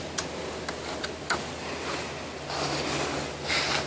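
A few sharp clicks, the loudest about one and a half seconds in: the tent shell's clips snapping onto the cot's metal frame. Soft rustling follows near the end.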